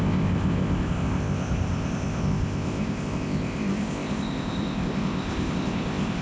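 An M subway train approaching on the elevated track while still some way off: a steady low rumble and hum, with a faint high whine that slowly falls in pitch.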